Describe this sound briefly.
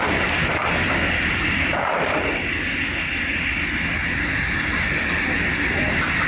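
Multi-blade rip saw line running in a wood-processing factory: a steady high whine over a low rumble, with a few knocks of timber on the machine.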